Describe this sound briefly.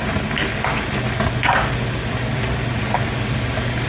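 Water boiling in a saucepan with instant ramen noodles, over a steady low hum.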